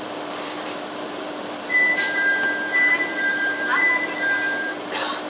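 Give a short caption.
Tosa Kuroshio Railway diesel railcar heard from inside the car, with a steady running hum as it slows into a station.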